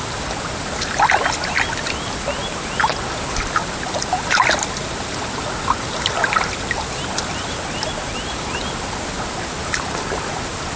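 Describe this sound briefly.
Stream water running steadily, with a few short splashes and sloshes as a hand works in a landing net holding a rainbow trout, unhooking it in the water.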